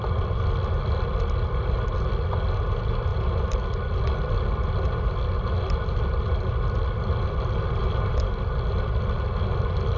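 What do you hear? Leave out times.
Wind rushing over a handlebar-mounted GoPro and road bike tyres rolling on asphalt, a loud steady rumble with scattered small clicks and rattles.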